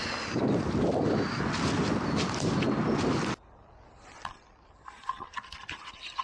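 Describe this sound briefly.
Close scraping and rustling of footsteps through dry leaf litter and undergrowth.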